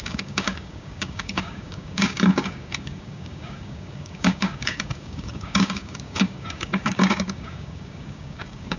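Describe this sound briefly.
Bar of soap being shaved with a utility-knife blade: irregular crisp clicks and crackles in quick clusters as flakes break off the bar.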